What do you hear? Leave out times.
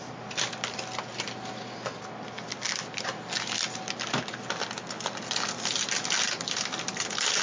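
2012 Score football trading cards being handled.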